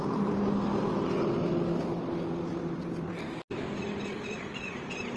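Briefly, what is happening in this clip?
A heavy truck pulling a low-bed trailer passes on the highway.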